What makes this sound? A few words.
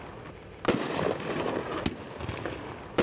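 fireworks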